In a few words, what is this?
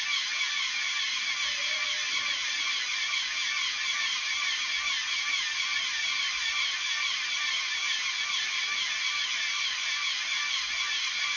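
air compressor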